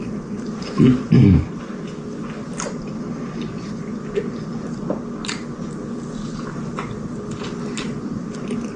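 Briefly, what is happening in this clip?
A man chewing and biting into a bacon cheeseburger, the mouth sounds soft and close, with scattered small clicks.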